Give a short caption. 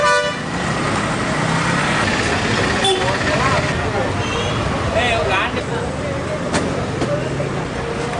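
Busy street ambience: a crowd of people talking over traffic noise.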